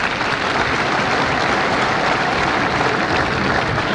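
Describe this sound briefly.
Audience applauding.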